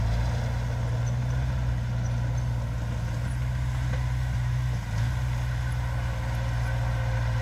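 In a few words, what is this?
diesel engine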